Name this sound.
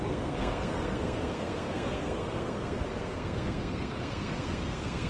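ocean surf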